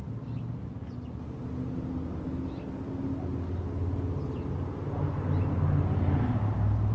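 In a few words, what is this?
engine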